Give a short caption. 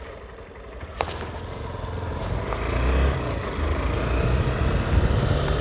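Motorcycle running on the move.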